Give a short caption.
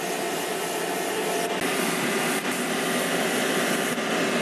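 Gravity-feed paint spray gun running on compressed air, a steady hiss of air and atomised paint, jumping abruptly louder or quieter several times.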